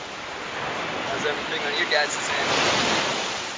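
Wind rushing over the microphone, swelling to a gust about two and a half seconds in, with faint distant voices underneath.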